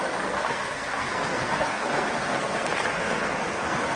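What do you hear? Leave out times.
Shallow rocky creek running over stones in a steady rush of water.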